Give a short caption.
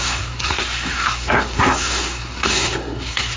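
Paper pages of a coloring book being turned and handled.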